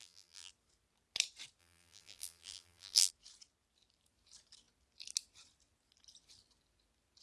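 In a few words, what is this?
slime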